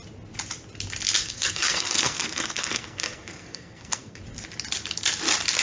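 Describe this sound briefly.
Foil trading-card packs crinkling and tearing as they are handled and ripped open by hand, in irregular bursts with short quiet gaps.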